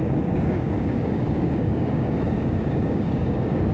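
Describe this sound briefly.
Cabin noise of an Airbus A321 airliner on final approach: a steady rush of airflow and engine noise.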